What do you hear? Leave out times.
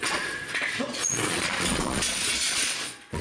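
Metal clanks and clinks of hand tools and steel engine-stand and hoist parts being handled.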